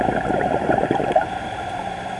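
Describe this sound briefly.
Scuba diver's breathing underwater.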